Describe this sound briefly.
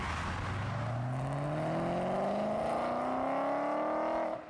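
Modified car engines accelerating hard, revving up through the gears.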